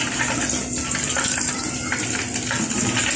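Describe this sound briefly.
Chhana dumplings deep-frying in hot oil: a steady sizzle of fine crackling.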